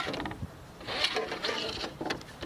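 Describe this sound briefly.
Rowing scull at rest beside a dock: scattered clicks and knocks from the oars shifting in their oarlocks.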